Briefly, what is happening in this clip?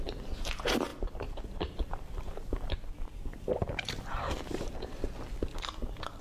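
Close-miked eating sounds of cream cake being bitten and chewed, wet mouth noises with many sharp clicks scattered throughout.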